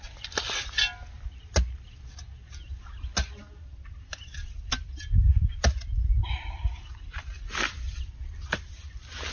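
Korean hand hoe (homi) and gloved hands working dry soil: a few sharp knocks a second or two apart as the tool strikes the ground, between the crumbling and rustling of clods and dry grass being broken apart.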